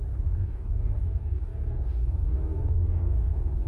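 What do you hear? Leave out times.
A steady low rumble with faint, indistinct voices of people talking around the car.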